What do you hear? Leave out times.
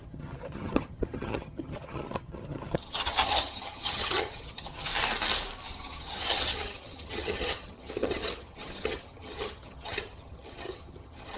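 Close-up bites and chewing of fluffy, dry frozen ice: a string of sharp, crisp crunches and crackles.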